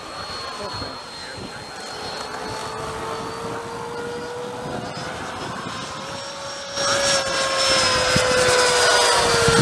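Hobby King Sky Sword RC jet in flight, its electric ducted fan giving a steady high whine. The whine grows clearly louder about seven seconds in, its pitch rising slightly and then falling.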